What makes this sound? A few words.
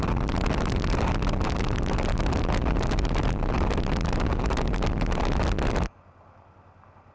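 motorcycle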